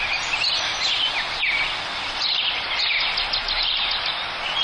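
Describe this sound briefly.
Woodland birdsong from several birds.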